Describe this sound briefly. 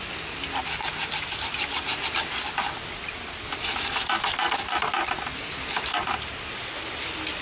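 A knife scraping the scales off a large fish, in runs of quick rasping strokes with short pauses between.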